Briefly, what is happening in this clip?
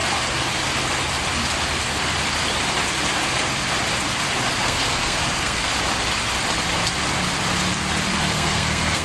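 Steady rain falling on tropical foliage, an even hiss of drops on leaves.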